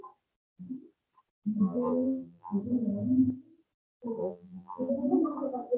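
A pigeon cooing: a series of low, repeated coos, each lasting under a second, with short pauses between them.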